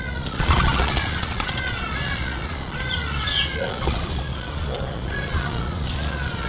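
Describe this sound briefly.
Small songbirds chirping again and again, each chirp a quick downward-sliding note.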